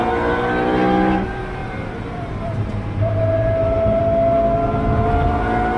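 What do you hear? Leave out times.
A track car's engine heard from inside the cockpit under full acceleration.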